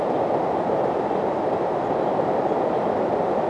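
Steady rush of river water running over rocks.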